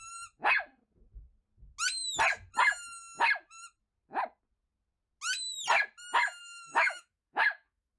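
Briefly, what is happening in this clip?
Yorkshire terrier barking in five bouts of quick, high-pitched yaps, several to a bout, with short pauses between bouts.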